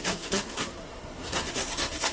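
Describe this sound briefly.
Carrot being grated on a flat stainless steel hand grater.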